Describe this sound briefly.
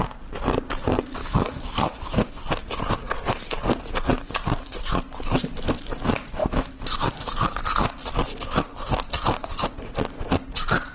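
Crushed ice being bitten and chewed close to the microphone: a dense, rapid run of crunches and cracks all through.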